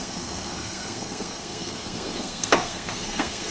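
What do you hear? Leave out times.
A metal spoon clinking and scraping against a steel saucepan as milk and mawa are stirred for rabdi.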